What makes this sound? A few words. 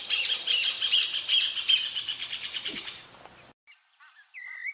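songbird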